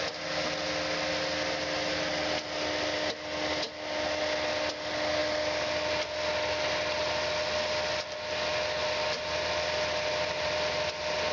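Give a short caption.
Bobcat S630 skid-steer's diesel engine running steadily under load, with a steady hum and a higher steady whine, while it drives a CareTree tree spade; the noise dips briefly a few times.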